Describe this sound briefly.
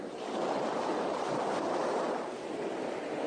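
Rushing, splashing water from a boat moving fast through choppy sea. The rush swells and fades several times.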